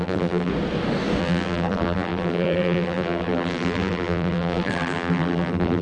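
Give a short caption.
Ice hockey being played: skates scraping on the ice under the hall's steady noise.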